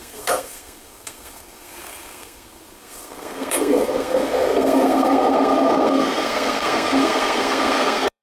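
A white plastic electric kettle switched on with a click, followed by the steady hiss and rumble of the water starting to heat. A light knock comes shortly before, near the start.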